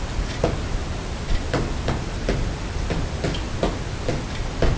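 Light, slightly irregular ticks, about three a second, of a fingertip tapping on a clear see-through letter board as letters are pointed out one by one during gaze spelling.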